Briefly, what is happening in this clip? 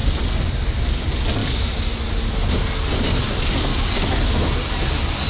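Steady low rumble of a moving double-decker bus heard from inside its upper deck, with the bodywork and windows rattling now and then.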